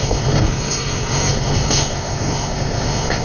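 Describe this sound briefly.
Scattered light clicks and rustles over steady room noise as a comb and brush are worked through short hair.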